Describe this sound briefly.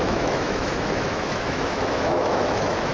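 Heavy rain falling steadily in a thunderstorm.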